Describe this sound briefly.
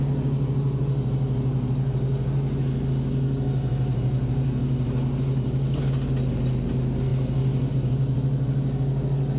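Gravely stand-on mower's engine running steadily while it cuts grass, a constant low hum with no change in pitch.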